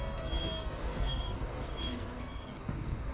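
Forklift backup alarm beeping at one steady high pitch, about once every three-quarters of a second, as the forklift reverses. The beeps stop about two and a half seconds in, over a low rumble.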